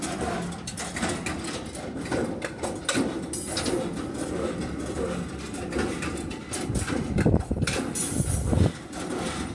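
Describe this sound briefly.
CNC rebar stirrup bending machine running, feeding steel wire through its straightening rollers: continuous clattering and knocking of metal over a motor hum that comes and goes.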